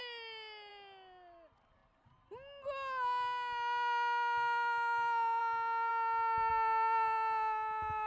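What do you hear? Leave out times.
A female football commentator's drawn-out goal cry: a held note that trails off and falls.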